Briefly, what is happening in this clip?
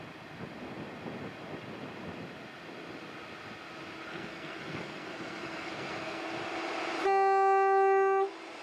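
Narrow-gauge Pacific National coal train approaching and passing.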